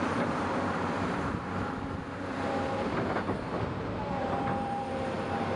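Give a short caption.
Tracked excavators' diesel engines running and working: a steady drone with a few held engine tones that shift in pitch now and then, dipping briefly a few times.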